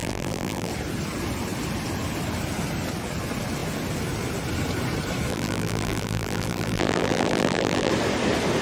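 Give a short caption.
A heavy hailstorm with rain, hailstones pelting down on the ground, vehicles, water and a deck in a dense, steady rush of noise.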